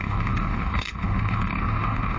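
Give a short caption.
Four-wheeler (ATV) engine running steadily under way on a rough trail.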